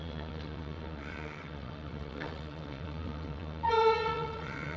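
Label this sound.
train horn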